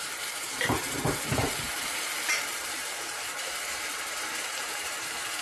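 Sliced onions, garlic and green chillies sizzling in hot oil in a metal wok, with garlic paste just added, as a wooden spatula stirs them. A few knocks of the spatula against the pan come about half a second in, and a short click a little later.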